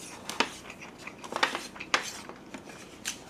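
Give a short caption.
Eating sounds: a wooden spoon scraping and clicking against a metal lunch tin, with chewing.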